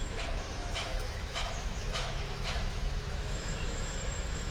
Soundscapes > Urban
Versova Andheri Mumbai Construction Urban December 2025 2
Construction sounds of tall buildings captured among shorter buildings. Interesting decay of jackhammer hammer drill circular saw sounds. Captured in Inlaks, a housing society of old short 3 storey buildings set to be demolished. Part 2 of 2